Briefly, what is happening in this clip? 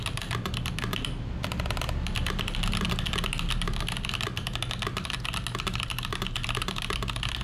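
Fast, continuous typing on an Exclusive E6.5 mechanical keyboard with lubed Boba U4T tactile switches on a brass plate in an O-ring mount, under GMK ABS keycaps.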